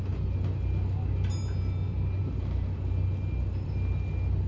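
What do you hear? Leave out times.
An old 1999 Volvo city bus's diesel engine running steadily, heard from inside the bus, with a faint high beep repeating at regular intervals.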